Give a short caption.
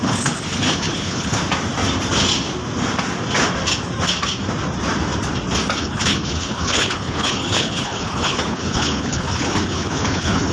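Container freight train's loaded flat wagons rolling past, steel wheels clattering steadily over the rails.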